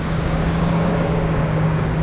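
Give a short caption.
A motor vehicle's engine running close by.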